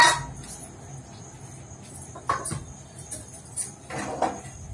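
Several sharp knocks and clicks, the loudest about a quarter second in, with a faint steady high-pitched whine behind them.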